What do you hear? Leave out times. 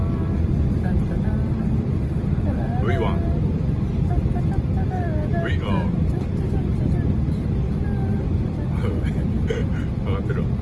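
Steady low rumble of a jet airliner's cabin while the plane moves on the ground.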